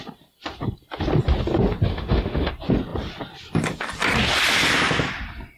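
Footsteps and a door being opened: a run of short thumps and knocks, followed near the end by a rushing hiss of about a second and a half.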